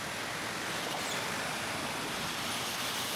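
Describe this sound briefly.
Road traffic noise.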